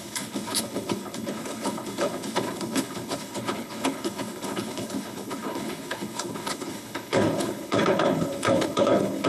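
A screwdriver working a screw terminal on an electrical terminal block, making a string of small quick clicks and scrapes. About seven seconds in, the clicking grows louder and denser for a couple of seconds.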